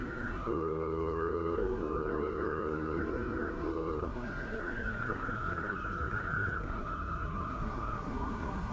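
Small motorcycle engine running hard at high revs at speed, with heavy wind rush. Its pitch holds steady for several seconds, then about halfway through it changes to a higher whine that slowly drops toward the end.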